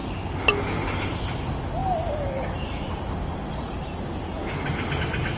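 Summer woodland ambience: a steady high insect drone, with a short call that falls in pitch about half a second in, a brief wavering call around one and a half seconds in, and faint repeated chirps near the end.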